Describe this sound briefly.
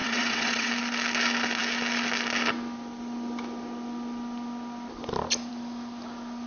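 Stick-welding arc crackling and hissing steadily: a 1/8 inch 7018 electrode burning at about 105 amps, DC electrode positive, on an Everlast MTS 210 inverter welder, dragged along a fillet weld.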